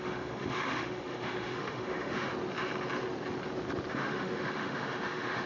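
Steel spoon scraping and scooping through frozen vanilla ice cream in a plastic bowl: several short scrapes, with a longer one near the end, over a faint steady hum.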